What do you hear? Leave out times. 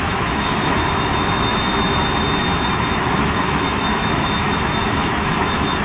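Running sound inside a JR West 223 series 2000 electric multiple unit's motor car at steady speed: continuous wheel-on-rail rumble with a steady high whine over it.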